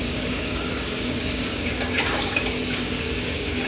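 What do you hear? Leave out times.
Reef aquarium running: a faint, steady low hum from its equipment, with scattered drips and small splashes of water.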